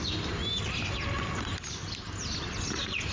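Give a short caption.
Birds chirping, with long runs of rapid, evenly repeated high chirps.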